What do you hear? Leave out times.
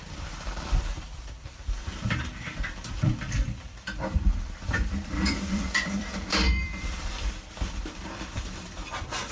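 Scattered clicks, knocks and rubbing of hands handling stainless-steel trays and a rack of plastic Petri dishes inside an anaerobic chamber.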